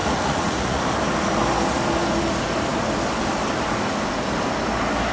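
Steady outdoor background noise: an even low rumble with a faint hiss and hum.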